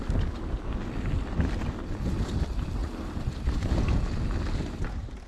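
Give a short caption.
Wind buffeting the microphone over the continuous rumble and rattle of an Orbea Occam mountain bike rolling down a leaf-covered dirt singletrack.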